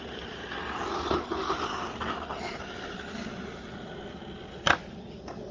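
Remote-control car running on asphalt, its motor and tyres swelling in a rough scraping noise for a couple of seconds about half a second in, then fading. A single sharp click about four and a half seconds in.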